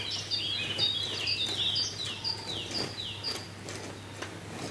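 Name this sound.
bird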